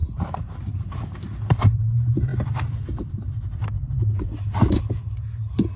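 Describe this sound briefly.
Small metal clicks, taps and scrapes of a screwdriver prying at the retaining clip on a brake pedal arm, irregular and scattered, with the clip not yet coming free. A steady low hum runs underneath.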